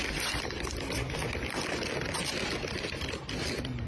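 Plastic snack wrapper crinkling, with irregular small clicks, as a macaque bites and tears at a packaged bread snack and eats it; the clicking thins out toward the end.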